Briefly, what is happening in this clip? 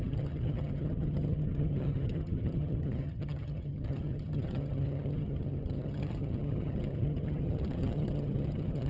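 Wind buffeting a helmet-mounted camera's microphone on a fast downhill mountain-bike run, with the knobby tyres rolling and crunching over loose rock and gravel and the bike rattling over bumps.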